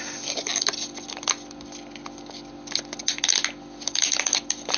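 Clear plastic packaging bag crinkling as it is handled, in scattered crackles that come thickest in the second half.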